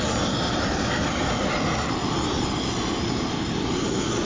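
Handheld butane blowtorch flame blowing steadily as it torches the skin of a braised pig's trotter.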